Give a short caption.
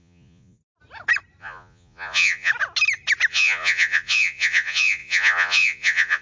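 Grey francolin calling in loud bouts of rapid, sharp repeated notes.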